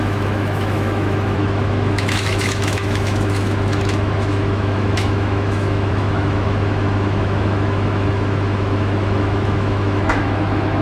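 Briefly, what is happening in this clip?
Steady low hum of kitchen machinery.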